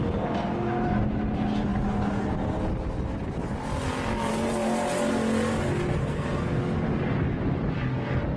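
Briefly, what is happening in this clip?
Engines of several hobby-class pickup race trucks running at speed around an oval track, their pitch rising and falling as they pass and as they lift and accelerate.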